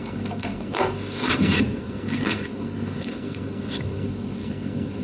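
Clear plastic tub and lid of kinetic sand being handled and turned over: a string of hard plastic clicks and knocks, the loudest a little under a second in and a short cluster just after, then a few lighter ticks. A steady low hum runs underneath.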